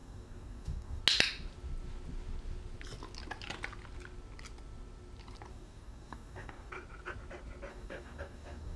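A training clicker clicks once, sharply, about a second in, marking the dog's bow. It is followed by a cattle dog panting in a quick, even rhythm, with light rattles and rustles as the dog moves.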